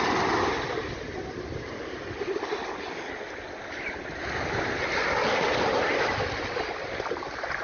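Small waves breaking and washing up the beach, swelling near the start and again about six seconds in.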